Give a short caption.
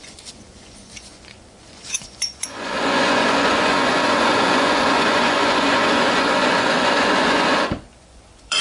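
Cordless drill spinning a twisted wire brush through the eye of a rusted iron pickaxe head, a steady whir with the rasp of bristles scrubbing off rust.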